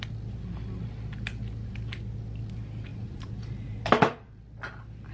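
Scattered light taps over a steady low hum, with one loud bump about four seconds in.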